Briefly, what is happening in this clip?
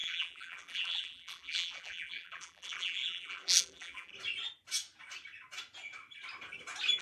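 A small flock of pet budgerigars chattering without a break, with frequent short, sharp chirps and squawks over the top.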